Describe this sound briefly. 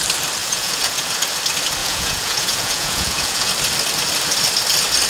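Heavy rain pouring steadily, a dense hiss of countless drops with gusts of wind making it swell several times.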